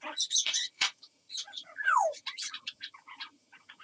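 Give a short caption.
African grey parrot imitating crow sounds.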